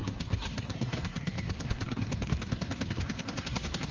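Tractor engine chugging steadily, a rapid, even putt-putt.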